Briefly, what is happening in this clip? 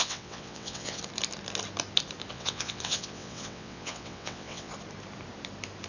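Foil trading-card booster pack being torn open and crinkled by hand.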